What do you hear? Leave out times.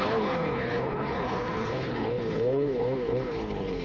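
Snowmobile engine revving, its pitch swinging up and down with the throttle.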